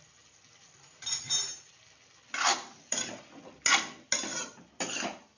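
Metal spatula stirring and scraping diced potatoes and tomatoes against the side of a metal kadhai. A double scrape comes about a second in, then a run of sharp scrapes about two a second.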